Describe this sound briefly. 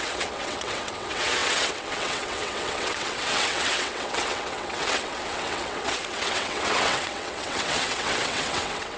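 A cheap plastic tarp rustling and crinkling in irregular swishes as it is unfolded and shaken out by hand.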